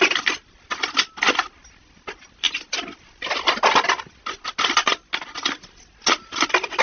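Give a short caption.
Kitchenware being handled and lifted out of a plastic tub: an irregular run of clattering and rustling.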